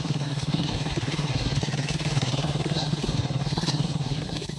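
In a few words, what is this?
motorcycle engine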